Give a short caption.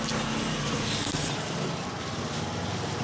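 Road traffic with a vehicle engine running steadily as a low hum, and a few short sharp clicks over it.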